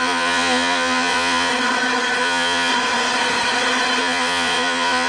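Coal train's hopper wagons rolling past, with a loud, steady, unchanging pitched whine from the train.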